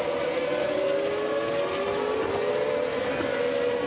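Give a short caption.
Several GP2 race cars' V8 engines running at high revs, overlapping, their pitch rising and falling through gear changes as the cars pass.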